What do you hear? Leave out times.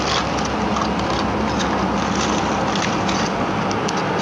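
Cooked blue crab being pulled apart by hand: faint scattered cracks and clicks of shell breaking.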